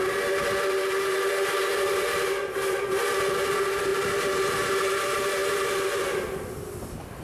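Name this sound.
steam whistle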